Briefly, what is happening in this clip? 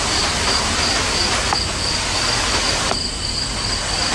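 Insects trilling steadily in a high, evenly pulsing buzz, with a few scattered sharp knocks of a wooden stake being pounded into the ground with a heavy block.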